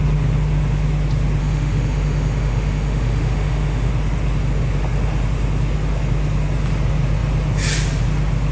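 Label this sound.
fire engine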